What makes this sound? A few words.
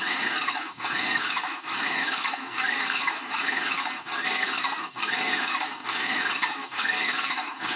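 squeak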